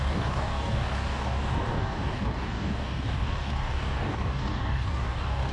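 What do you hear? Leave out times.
Vintage Case tractor's engine running steadily as it pulls a trailed plough through the soil, a low, even engine note.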